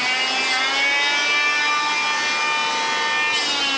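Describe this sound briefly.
Electric hand planer running and shaving a wooden beam in repeated passes, its whine sagging in pitch each time the blades bite and recovering between passes. The Bosch AdvancedVac 20 workshop vacuum runs along with it, switched on automatically by the planer and drawing off the shavings through the hose.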